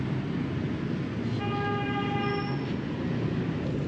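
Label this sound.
vehicle horn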